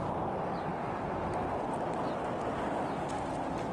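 Steady roar of traffic on the road, vehicle tyres on the road surface, holding at an even level throughout.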